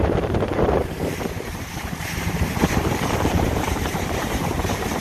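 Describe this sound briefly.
Wind buffeting the microphone aboard a motorboat under way, over the steady noise of the boat's engine and water rushing past the hull.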